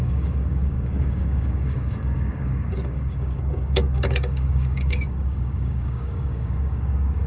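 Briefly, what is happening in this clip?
A vehicle engine idling with a steady low hum, and several sharp plastic clicks as a 9006 headlight bulb is twisted out of its housing and unplugged from its connector.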